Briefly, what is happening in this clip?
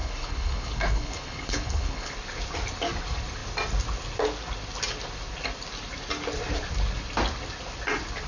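Samosas deep-frying in hot oil in a pot over an open wood fire: a quiet, steady sizzle with scattered sharp pops and crackles.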